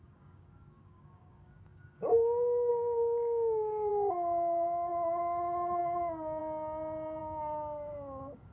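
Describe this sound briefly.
Siberian husky howling in a series of long drawn-out howls, some falling or dipping and rising in pitch.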